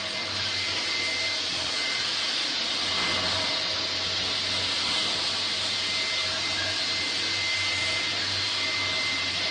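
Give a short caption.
LINAX K-30 floor grinder and its vacuum dust collector running steadily: a constant rushing machine noise with a thin, steady high whine.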